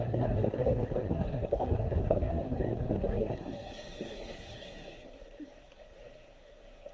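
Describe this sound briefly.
Scuba regulator exhaust bubbles gurgling underwater, heard through an underwater camera: long spells of bubbling with each exhaled breath, with quieter gaps between breaths.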